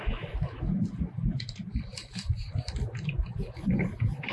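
Scattered light clicks and small knocks from hands working a spinning reel and rod, over a low irregular rumble.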